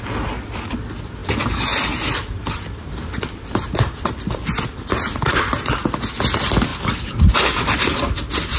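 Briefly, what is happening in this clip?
A square sheet of origami paper being folded and creased by hand: soft rustles and sliding swishes broken by short crisp clicks as folds are pressed down.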